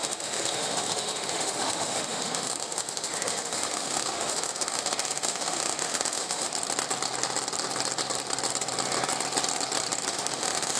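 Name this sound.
dragster engine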